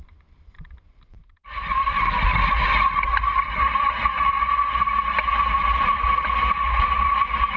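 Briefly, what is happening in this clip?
Homemade radio-controlled tracked vehicle driving over grass.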